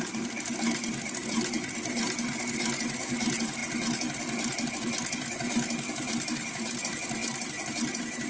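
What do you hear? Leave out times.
HighTex 204-102MD twin-needle heavy-duty sewing machine running steadily, sewing a decorative seam in thick thread with a fast, even stitching rhythm.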